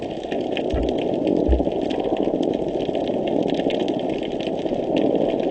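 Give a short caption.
Underwater noise picked up by a hydrophone below a pier.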